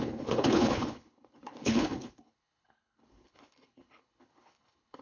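Handling noise from a cardboard box of fidget toys: two loud rustling, scraping bursts in the first two seconds or so, then faint rustles and light clicks.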